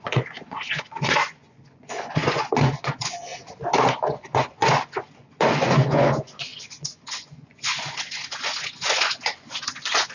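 A cardboard hobby box of Upper Deck SP Authentic hockey cards being handled and opened, and its packs shuffled and torn open. The wrappers crinkle and rustle in irregular sharp crackles and bursts.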